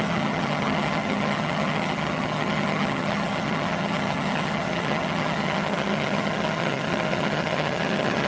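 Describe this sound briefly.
Yanmar four-cylinder turbocharged diesel engine of a 40 kW generator set running steadily with an even hum.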